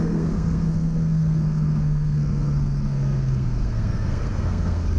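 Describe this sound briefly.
2016 Hyundai Veloster Turbo's 1.6-litre turbocharged four-cylinder under hard acceleration, heard inside the cabin.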